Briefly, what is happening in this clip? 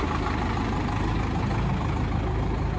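Preet 6049 tractor's diesel engine running steadily.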